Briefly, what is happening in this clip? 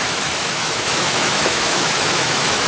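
Waterfall splashing into a pool.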